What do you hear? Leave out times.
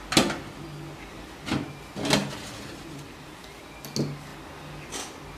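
Scattered clicks and knocks of small metal cans and a thin sheet-metal case being handled and set down on a table as a can burner is put in place under a homemade free-piston Stirling engine.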